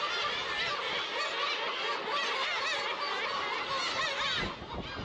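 A colony of black-tailed gulls calling over one another: many overlapping rising-and-falling cries, thinning out near the end.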